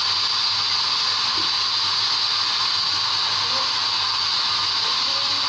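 Steady hiss with a faint low hum underneath.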